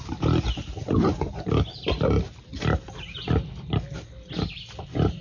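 Wild hogs grunting in a run of short, irregular grunts, two or three a second: a boar courting a sow in heat and trying to breed her.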